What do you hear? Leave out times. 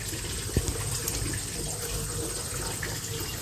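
Outdoor summer ambience: a high, steady insect trill over an even hiss and a low rumble.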